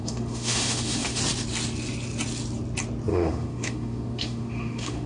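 Mouth sounds of a person chewing sticky glutinous rice cake (chapssaltteok) with the mouth closed: many soft wet clicks and smacks, with a short stretch of hissing noise about half a second in and a brief hum of the voice a little past the middle. A steady low hum lies underneath.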